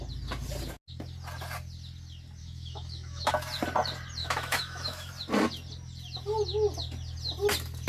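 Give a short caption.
Domestic chickens clucking.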